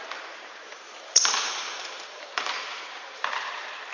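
A basketball bouncing on a hard indoor court, four bounces roughly a second apart, each echoing in a large hall. A brief high squeak comes with the loudest bounce, about one and a half seconds in.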